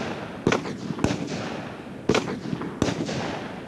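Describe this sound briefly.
Nico 'Night Hawk' 27-shot firework battery firing shot after shot.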